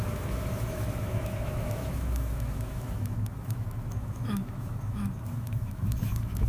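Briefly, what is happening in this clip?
Car cabin noise while driving: a steady low rumble of the engine and tyres on the road.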